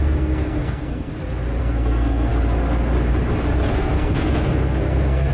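Scania bus diesel engine running under way. The engine note drops briefly about a second in, then builds again and grows stronger near the end.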